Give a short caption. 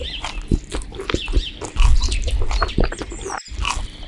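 A quick run of short, animal-like squeaks and grunts mixed with clicks.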